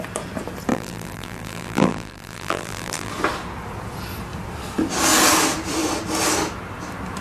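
A spatula stirring thick cheesecake batter and scraping against the side of a stainless steel stand-mixer bowl, with a few knocks of the bowl, the sharpest about one and a half seconds in. A longer scrape around the bowl, with a faint ring from the metal, runs from about four and a half to six and a half seconds in.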